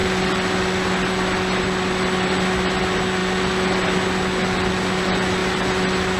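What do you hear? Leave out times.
Model aircraft's motor and propeller running steadily, heard from the camera on board: a steady hum over rushing wind noise.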